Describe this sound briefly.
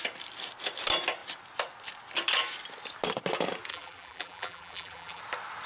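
Light clicks and metallic clinks from hands handling the minibike's metal frame and engine parts.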